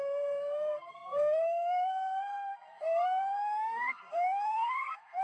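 Male white-cheeked gibbon calling: a run of long whooping notes, each rising in pitch. The notes grow shorter, steeper and higher as the call speeds up, and break into wavering trills near the end.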